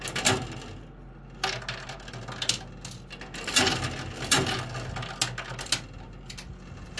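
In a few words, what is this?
coin pusher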